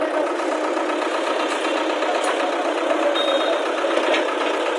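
Tata 315V backhoe loader's diesel engine running steadily at a constant speed.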